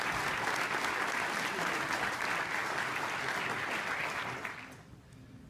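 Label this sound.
applause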